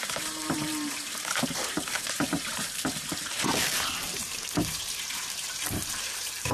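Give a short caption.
Red cabbage being grated on a metal box grater.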